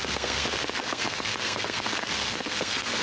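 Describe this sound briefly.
Fireworks display going off densely: a continuous wash of crackling and popping.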